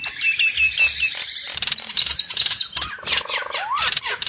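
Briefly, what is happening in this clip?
Javan myna calls in a dense, continuous chatter of harsh squawks, whistled notes and rapid clicking runs, mostly high-pitched, with no pause.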